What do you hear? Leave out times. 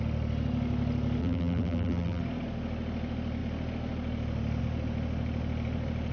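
Caterpillar 302.7D CR mini excavator's diesel engine running.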